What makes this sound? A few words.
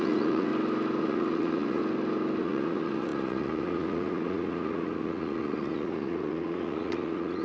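RC tank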